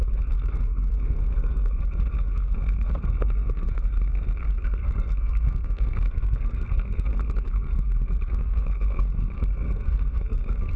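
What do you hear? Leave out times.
Mountain bike rolling over a loose gravel track, picked up by a bike-mounted camera.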